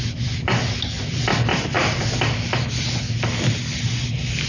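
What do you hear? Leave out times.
Electric iron and hands sliding over a paper covering sheet, a run of short, irregular dry rubbing and rustling strokes, as the painting is heat-pressed onto silicone mounting film. A faint steady hum sits underneath.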